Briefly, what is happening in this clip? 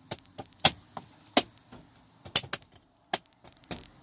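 A BMW 5 Series (F10) interior door panel being pressed back onto the door.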